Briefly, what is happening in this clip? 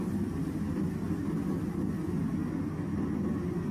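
Steady low roar of a commercial gas wok burner firing under a wok of simmering sauce.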